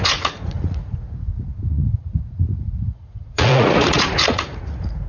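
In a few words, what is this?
rifle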